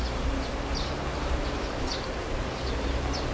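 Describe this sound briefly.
Outdoor city ambience: a steady low rumble of traffic.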